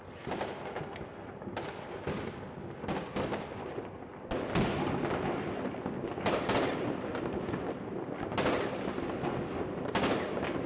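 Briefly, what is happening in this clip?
Fireworks going off: a continuous din of many distant bangs and crackle.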